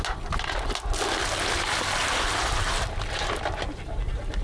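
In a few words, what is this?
water splashing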